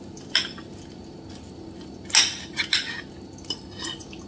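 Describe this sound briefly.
A fork clinking and scraping on a small ceramic plate as a bite of chicken and biscuit is cut and lifted: a few sharp clinks.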